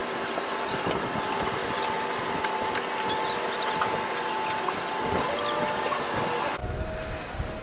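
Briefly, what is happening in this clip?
Steady jet-engine and ground-equipment noise on an airfield apron.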